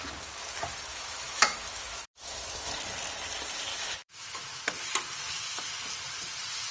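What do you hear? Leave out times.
Chicken pieces, and later sliced tomatoes, sizzling in hot oil in a wok, stirred with a wooden spatula that scrapes and knocks against the pan now and then.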